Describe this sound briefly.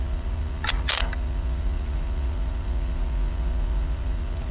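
Computer keyboard keystrokes clicking.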